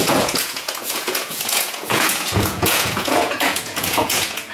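Foil snack bag of Corn Nuts crinkling and crackling in the hands as it is squeezed and pulled at the top to tear it open, in irregular rustles with several sharper crackles.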